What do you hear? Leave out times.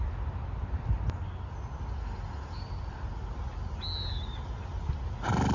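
A horse snorting.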